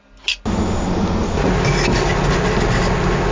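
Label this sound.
circular saw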